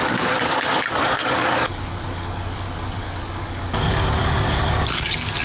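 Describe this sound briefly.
A heavy steel train wheel rolls slowly along the rail with a steady low rumble, crushing objects with bursts of cracking and breaking.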